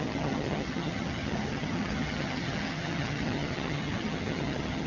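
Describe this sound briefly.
Steady rush of surf breaking on a sandy beach, mixed with wind rumbling on the microphone.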